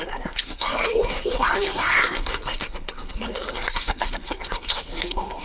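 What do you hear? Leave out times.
Close-miked eating of noodles and vegetables from a spicy hot-pot bowl: chewing and slurping with many sharp, wet mouth clicks, and short wordless vocal sounds in between.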